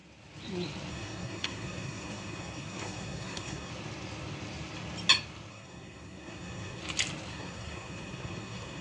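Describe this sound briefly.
Metal pots and utensils clinking and knocking over a steady low hiss.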